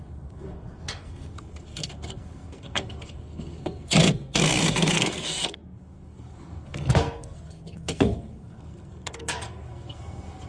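Metal handling noise as a furnace inducer motor and its sheet-metal blower housing are unbolted and pulled out of a package unit: scattered clicks and knocks, a louder scraping rush lasting about a second midway, and two sharp knocks after it.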